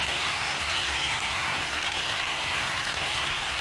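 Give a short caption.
HO-scale model train running past on the track, a steady whir of motor and wheels with faint clicks.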